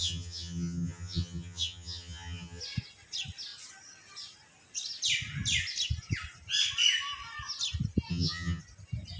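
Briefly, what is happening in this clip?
Small birds chirping: many short, quick calls, often overlapping, throughout. Irregular low rumbling bursts come and go underneath.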